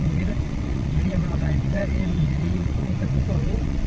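A man talking in a moving car, over the steady low rumble of engine and road noise inside the car's cabin.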